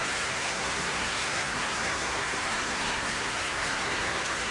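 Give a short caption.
Audience applause.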